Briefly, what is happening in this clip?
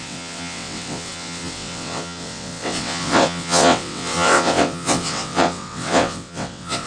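Sliced onions and tomatoes sizzling in oil in a metal kadai while being stirred, with the spoon scraping and knocking against the pan many times.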